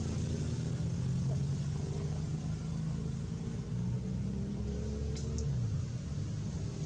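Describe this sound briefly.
Indistinct human voices talking over a steady low rumble, with a high hiss that swells and fades several times.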